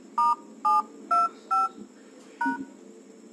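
Dialer keypad tones from an LG MS323 smartphone: five short touch-tone beeps, each two tones sounding together, about half a second apart with a slightly longer gap before the last, as a USSD code is keyed in.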